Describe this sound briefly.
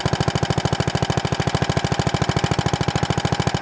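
A 1936 Handiman walk-behind garden tractor's single-cylinder engine runs under load pulling a plough through wet soil, firing in a fast, even beat.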